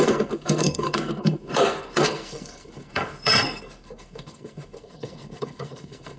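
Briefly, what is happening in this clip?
A metal spark plug tool clinking and scraping as it is worked on the spark plug of a Jetsurf DFI two-stroke engine.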